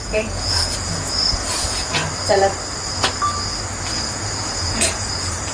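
Crickets chirping steadily in a continuous high trill, with a couple of sharp clicks and a brief faint voice sound.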